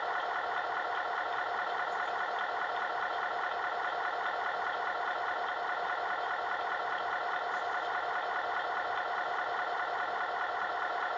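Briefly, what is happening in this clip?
RC engine sound module playing a simulated Scania 143 V8 truck engine through a small speaker.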